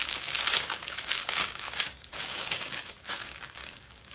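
Plastic packaging crinkling and rustling in the hands as an item is unwrapped, in irregular crackles that die down near the end.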